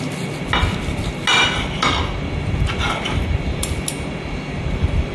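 Steel knife and fork clinking and scraping on a ceramic plate while cutting a pork chop: several sharp clinks. The loudest comes about one and a half seconds in and rings briefly.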